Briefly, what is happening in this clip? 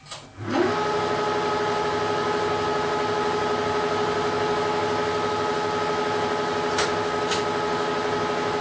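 1972 Weiler Matador SV lathe switched on with a click.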